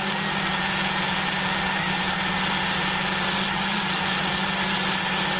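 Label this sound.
quadcopter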